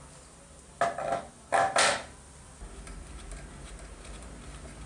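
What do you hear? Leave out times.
Light metallic clinks and taps of a wrench, bolt and flange on a metal cutoff saw's blade mount during reassembly.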